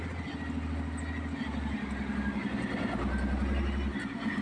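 Diesel engine of a container truck running, heard from inside the cab as the truck is manoeuvred: a steady low drone with a fast, even throb. About three seconds in the note goes deeper and louder for roughly a second, then eases.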